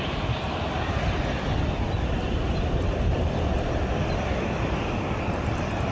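Boeing 737 airliner's CFM56 jet engines running steadily as the aircraft rolls along the runway: an even rumble with a hiss above it.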